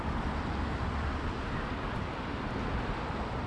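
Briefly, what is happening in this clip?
City street traffic: a steady wash of cars driving past.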